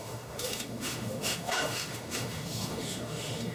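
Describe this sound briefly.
Hands coating a butterflied horse mackerel fillet in breadcrumbs on a ceramic plate: soft rustling and patting of crumbs.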